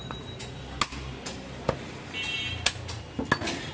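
Butcher's cleaver chopping goat meat on a wooden chopping block: sharp knocks about once a second, coming a little quicker near the end.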